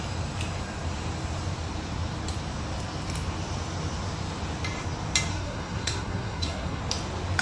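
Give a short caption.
Metal spoon clinking and scraping against a stone-coated nonstick frying pan as food is scooped out, a dozen or so separate short clinks, over a steady low hum.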